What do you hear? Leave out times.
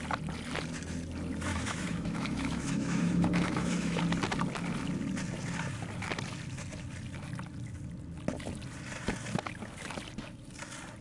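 Soft sand-cement chunks crumbling between gloved hands, grit and pieces trickling and dropping into water.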